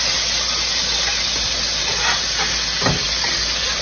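Bison patties sizzling steadily in hot fat in a cast-iron skillet, with a few light knocks of a metal spatula against the pan, the clearest about three seconds in.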